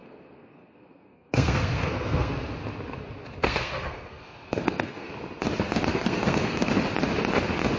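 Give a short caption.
Aerial fireworks shells bursting.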